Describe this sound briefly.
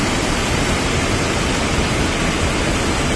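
Muddy mountain stream pouring over a rocky drop in a small waterfall.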